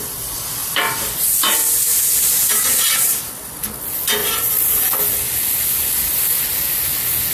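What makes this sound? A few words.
sizzling meat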